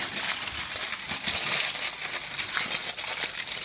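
Aluminium foil rustling continuously as hands fold and press it into a wrapped parcel.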